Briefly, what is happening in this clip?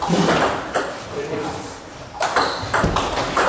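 Table tennis ball clicking back and forth between bats and table top in rallies: quick, irregular sharp knocks.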